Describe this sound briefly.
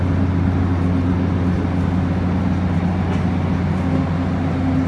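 DR3000 diesel multiple unit's underfloor diesel engines idling with a steady low hum while stopped at the platform.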